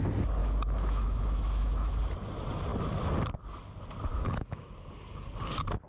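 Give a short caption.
A small fishing boat's engine running steadily under way, with the rush of wind and water past the hull.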